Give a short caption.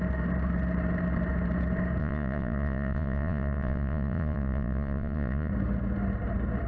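Engine of the off-road vehicle carrying the camera, running steadily at low riding speed, its pitch drifting gently up and down as the throttle changes.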